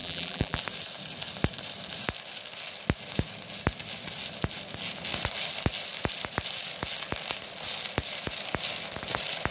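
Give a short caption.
Stick (MMA) welding arc burning a 4 mm LB-52U low-hydrogen electrode at about 157 A from an IGBT inverter welder. It gives a steady crackling sizzle with frequent sharp pops as the arc runs without a break.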